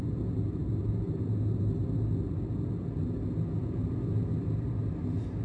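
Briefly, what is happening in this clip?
Steady low road and engine rumble heard inside a moving car's cabin.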